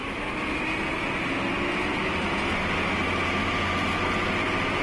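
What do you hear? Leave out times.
Cummins ISMe-335 10.8-litre straight-six diesel of a Transbus Trident III bus pulling under load.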